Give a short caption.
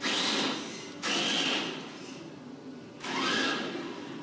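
Tamiya TB02D electric RC drift car running: a motor-and-drivetrain whine that rises and falls in pitch with the throttle, with a few brief lifts off the throttle.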